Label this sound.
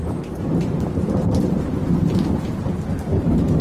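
thunderstorm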